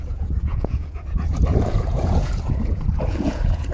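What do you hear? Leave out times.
A dog panting, with a couple of short whines.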